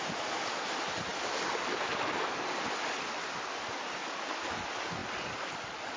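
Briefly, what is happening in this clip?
Steady rush of surf breaking and washing around rocks, swelling and easing a little, with wind buffeting the microphone.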